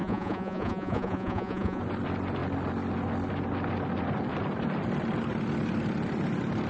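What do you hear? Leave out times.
Briggs & Stratton LO206 single-cylinder four-stroke kart engine at racing speed, heard from an onboard camera. Its pitch rises and falls as the kart goes through the corners.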